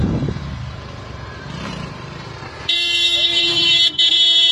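Low motor vehicle rumble at first, then about three seconds in a vehicle horn sounds, one loud steady blare held for about two and a half seconds with a brief break partway through.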